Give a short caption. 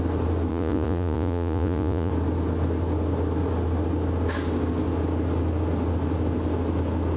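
Steady low electrical hum of a TIG welder while steel straps are welded onto a bracket, with a few sharp clicks scattered through it.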